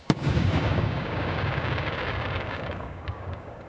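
A 5-inch aerial firework shell bursting: one sharp bang, followed by a long noisy tail that fades over about three seconds.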